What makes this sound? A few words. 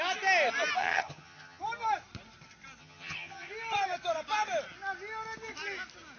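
shouting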